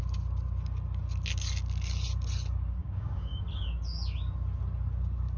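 A bird gives two short chirps about four seconds in, over a steady low rumble, with a clatter of tableware a second and a half to three seconds in.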